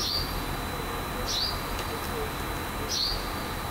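A bird chirping faintly in the background, a short high note that drops slightly in pitch, repeated four times about a second and a half apart.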